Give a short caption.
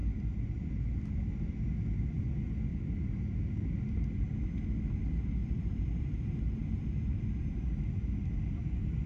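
Cabin noise of a Boeing 737-800 on final approach, heard from a window seat over the wing: a steady low rumble of airflow and its CFM56 engines, with a steady high tone running over it.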